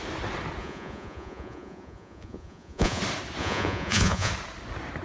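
Aerial fireworks shells bursting: the tail of one burst fades away at the start, then a sharp single bang about three seconds in and a quick double report about a second later, each trailing off.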